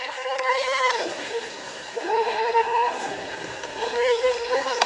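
RC speedboat's electric motor whining in three full-throttle bursts: each rises quickly, holds a steady pitch, then drops away, over a hiss of water.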